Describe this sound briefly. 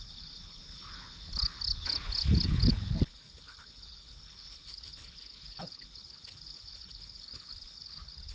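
Insects chirping in rapid, evenly repeating high-pitched pulses.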